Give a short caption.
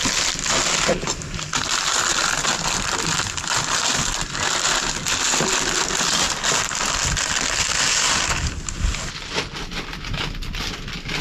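Noodles cooking in a pan of water boiling hard over an open wood fire: a bubbling hiss full of small crackling clicks from the boil and the burning wood.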